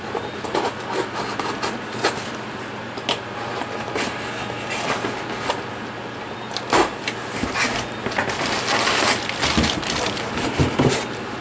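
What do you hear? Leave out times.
Handling noises at a workbench: scattered clicks, taps and knocks of objects being moved about.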